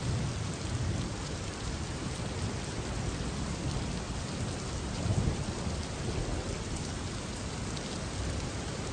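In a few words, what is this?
thunderstorm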